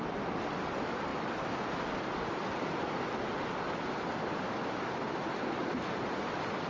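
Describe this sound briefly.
Shallow rocky river rushing over granite ledges in small cascades, a steady rush of white water.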